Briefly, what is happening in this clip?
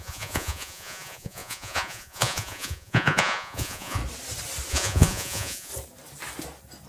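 Phone packaging being handled: a foam sheet rustling and a cardboard phone box scraped and knocked as it is turned over.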